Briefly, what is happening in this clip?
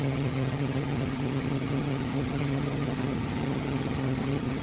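Aerobatic plane's piston engine running steadily, heard from inside the cockpit over a dense rushing hiss.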